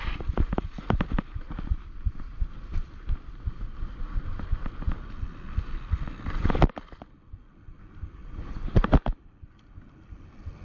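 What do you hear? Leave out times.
Enduro mountain bike descending rocky singletrack: tyres crunching over dirt and loose stones, with frequent knocks and rattles of the bike jolting over rocks, a low rumble throughout, and a few brief harsher scraping bursts.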